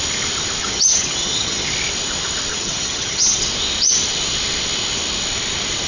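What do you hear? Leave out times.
Forest ambience: a steady high-pitched insect drone.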